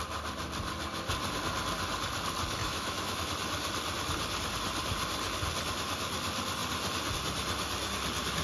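Countertop blender motor running steadily at speed, pureeing chunks of cooked celeriac in milky liquid.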